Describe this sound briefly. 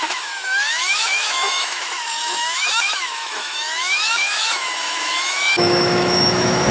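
Porsche 911 GT3 Cup's flat-six racing engine heard from the cockpit at full throttle, rising in pitch through several quick upshifts.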